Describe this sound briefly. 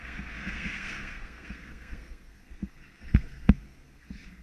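Snowboard sliding and carving through powder and chopped-up snow.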